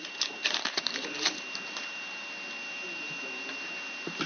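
Foil trading-card pack wrapper crinkling and tearing open, a quick run of sharp crackles in the first second and a half, then a few faint clicks of cards being handled near the end.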